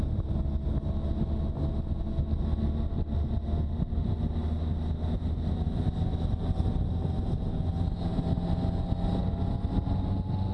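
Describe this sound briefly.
Motorcycle engine under way, heard over heavy wind noise on the microphone; its pitch climbs slowly as the bike gathers speed.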